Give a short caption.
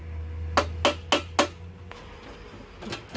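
Hand hammer striking steel.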